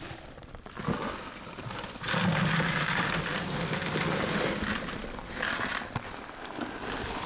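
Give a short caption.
Paper bag of dry pre-mixed concrete crinkling as it is handled.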